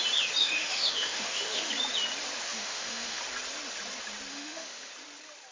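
Shallow rocky river flowing, a steady rush of water, with a small bird singing quick chirps over the first half. The sound fades out near the end.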